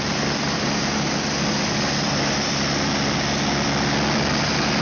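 Helicopter running on the ground with its main rotor turning: a loud, steady rush of turbine and rotor noise with a low hum under it, and wind from the rotor downwash.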